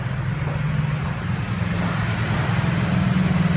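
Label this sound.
scooter engine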